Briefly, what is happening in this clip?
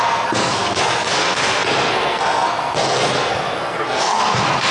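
Sparring in a boxing ring: irregular thuds and slaps of gloves and feet landing, over a steady noisy background hiss.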